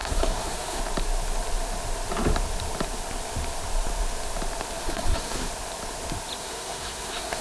Utena, Lithuania - wind play on the first ice
contact microphones placed on a sheet of first ice